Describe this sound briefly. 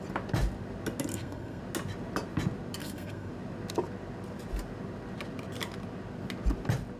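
Small hand-operated lever press and small sheet-metal parts clinking and clanking as the parts are set in and formed: irregular sharp metallic clicks.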